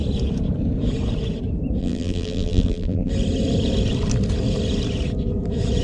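Spinning reel being cranked in short spells of a second or two with brief pauses between, over a steady low rumble.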